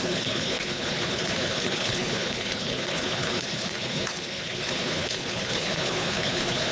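Beef shank slice searing in hot oil in a pan: a steady sizzle with a few sharp pops of spitting fat.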